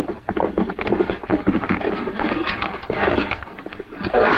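Hooves of several horses clattering irregularly on the ground as riders come in and pull up, with a louder rushing noise shortly before the end.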